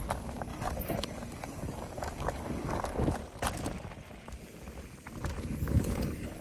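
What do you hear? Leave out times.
Mountain bike riding down a dry dirt singletrack: tyres rolling and crunching over dirt and stones, with the bike rattling and knocking over bumps and wind rushing over the microphone. The noise surges and eases with the terrain.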